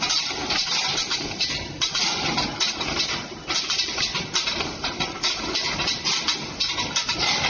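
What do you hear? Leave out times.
Steel ball skew rolling mill running, its spiral rolls forming a red-hot round billet into steel balls: a steady machine din with frequent, irregular sharp knocks.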